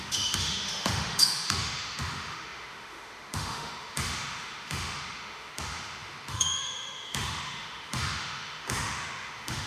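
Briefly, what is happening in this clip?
Basketball dribbled and bouncing on a hardwood gym floor.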